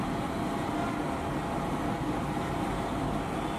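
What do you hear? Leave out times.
Cooking oil in a large iron kadai over a steady background rush, with a ladle moving through the oil.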